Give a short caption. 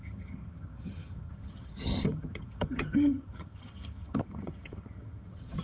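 Hand tools and metal intake parts being handled in a car's engine bay: scattered clicks, knocks and light rattles.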